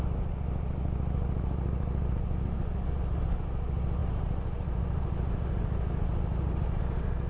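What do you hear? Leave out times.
Harley-Davidson Road King's V-twin engine running steadily under way, heard from the rider's seat with road noise around it.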